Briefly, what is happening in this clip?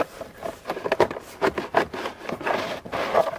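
Paper birch bark being worked loose from a felled log by hand and blade: irregular scraping, crackling and tearing as the bark sheet parts from the wood.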